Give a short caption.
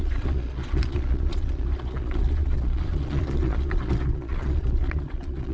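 Steady low rumble of a mountain bike riding a dirt trail: tyre roll and wind on the camera microphone, with scattered sharp clicks and rattles throughout.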